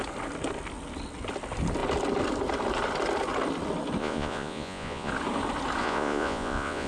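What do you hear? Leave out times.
Mountain bike riding down a dirt flow trail: steady tyre noise on the ground with frequent knocks and rattles, getting louder in waves as speed builds.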